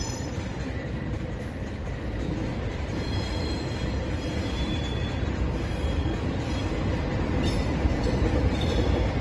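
TGV inOui high-speed train pulling slowly into the station, its running rumble growing louder as it nears, with high wheel squeals coming and going several times.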